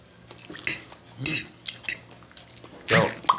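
A few short eating sounds, then near the end a metal fork strikes a dish with a sharp clink that keeps ringing for over a second.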